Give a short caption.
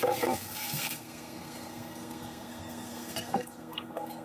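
Cold tap water running into a stainless steel sink and over a clay pan as it is rinsed and scrubbed by hand, with occasional knocks and scrapes as the clay is handled.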